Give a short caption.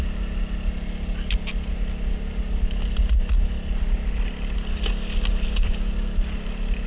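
Steady low hum of a motor running on a small boat, with a few faint clicks.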